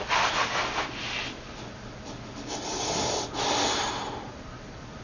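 Boxer dog breathing, with a few breathy snorts and huffs through its short nose, the longest one about three and a half seconds in.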